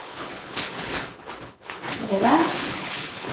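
Large sheet of paper covering a table rustling and crinkling as it is pulled and slid across the tabletop.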